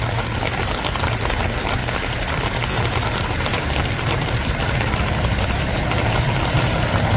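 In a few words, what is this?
rain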